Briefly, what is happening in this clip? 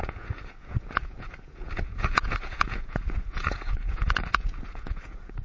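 Jostling from a camera strapped to a running dog's collar.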